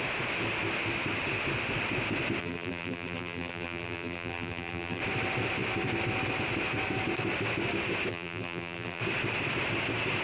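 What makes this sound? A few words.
rain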